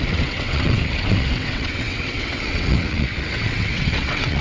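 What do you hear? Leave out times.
Mountain bike ridden along a dirt trail: steady tyre and trail noise with irregular low jolts and rattles as the bike goes over rough ground, and a faint steady hum underneath.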